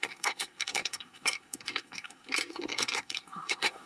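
Paintbrush being rinsed in a water container: a quick, irregular run of light clicks and taps as the brush knocks against the container.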